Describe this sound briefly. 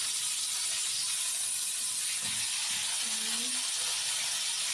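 Whole butterflied chicken frying in hot annatto oil in a wok, a steady sizzling hiss.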